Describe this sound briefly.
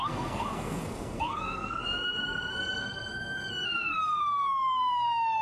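Emergency vehicle siren wailing.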